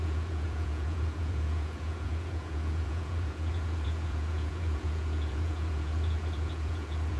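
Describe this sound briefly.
A steady low machine hum that does not change, with faint rapid ticking higher up.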